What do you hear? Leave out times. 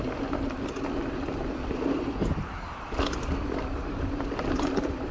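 Mountain bike riding fast down a rocky dirt trail: tyres rumbling over stones and dirt, with frequent sharp knocks and rattles from the bike as it hits rocks and bumps, and wind rushing over the microphone.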